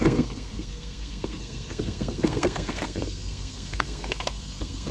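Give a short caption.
A vehicle running with a steady low rumble, with a few scattered knocks and clicks.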